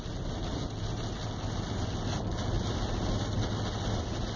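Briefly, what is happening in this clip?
Steady cabin noise inside a Dodge Ram pickup driving through a heavy rainstorm: engine and road noise mixed with rain on the glass and body.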